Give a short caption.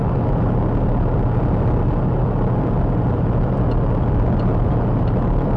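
Steady low rumble of a semi truck cab at highway speed.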